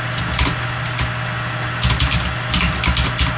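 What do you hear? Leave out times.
Typing on a computer keyboard.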